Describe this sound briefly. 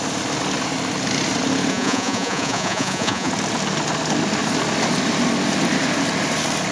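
Takeuchi TB125 mini excavator's diesel engine running steadily while the boom and bucket are worked.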